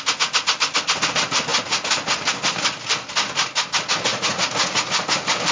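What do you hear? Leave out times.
Thirty-year-old washing machine spinning with stones in its drum.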